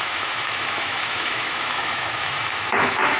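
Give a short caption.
Chopped onions and green lentils sizzling steadily in hot olive oil in a frying pan.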